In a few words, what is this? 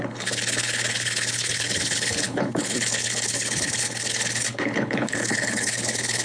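scrub brush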